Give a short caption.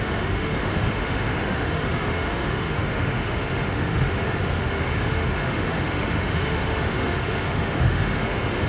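Cabin noise inside a 2006 New Flyer city bus standing at a stop: a steady low rumble with faint steady tones, and passing cars outside.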